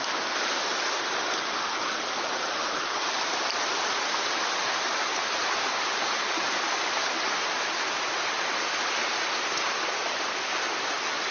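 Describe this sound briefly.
Fast water rushing through a narrow rock channel.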